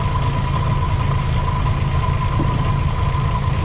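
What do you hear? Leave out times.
Kubota U10 mini excavator's diesel engine idling steadily, with a constant high whine over the low rumble.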